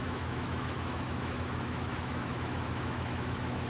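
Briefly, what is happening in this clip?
Mercury outboard motor running steadily at speed, a low steady hum under the rush of wind and churning wake water.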